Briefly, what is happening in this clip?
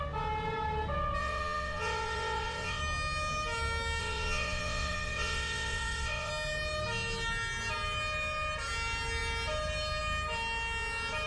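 Two-tone emergency-vehicle sirens sounding over the low rumble of vehicle engines. The note steps back and forth between a lower and a higher pitch, with more than one siren overlapping.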